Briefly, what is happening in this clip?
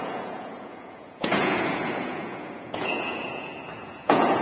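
Badminton rackets striking a shuttlecock in a rally.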